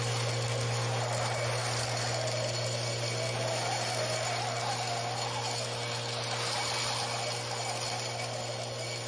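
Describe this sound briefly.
A 25 hp industrial central vacuum runs with a steady low hum while its 3-inch hose and metal wand suck up blast shot.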